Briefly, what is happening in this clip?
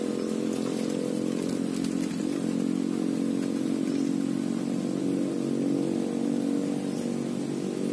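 A small engine runs steadily, its pitch wavering slightly.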